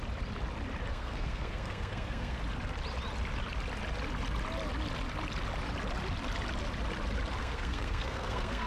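Outdoor park ambience: a steady noise with a deep rumble underneath, and faint voices of people nearby, one voice briefly clearer near the end.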